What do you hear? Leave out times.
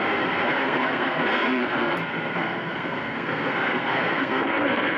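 Steady static hiss from a CB radio receiver's speaker between transmissions, on an open channel with no one talking.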